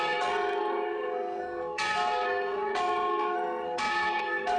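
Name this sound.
church bell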